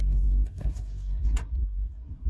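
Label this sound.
butane torch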